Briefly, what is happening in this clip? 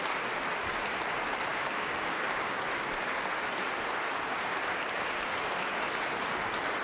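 A concert audience applauding steadily and without a break.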